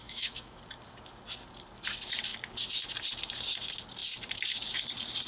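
Quick dry clicks and scratchy strokes from a Swiss Army knife being worked by hand, sparse at first and coming thick and fast from about one and a half seconds in.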